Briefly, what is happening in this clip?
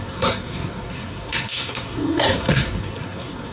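Small plastic packets and tools from a children's clay modelling kit being handled on a table: a handful of short, sharp clicks and crinkles.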